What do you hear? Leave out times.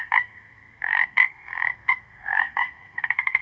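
Frog croaking over and over.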